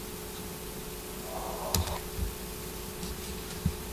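Computer mouse clicking a few times over quiet room tone with a faint steady hum; the sharpest click comes near the end.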